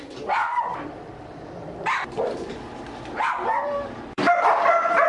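A dog barking several times while it guards its food bowl from a person standing over it, a sign of food aggression. A little over four seconds in, the sound changes abruptly to a louder, steady stretch with held tones, which cuts off suddenly just after the end.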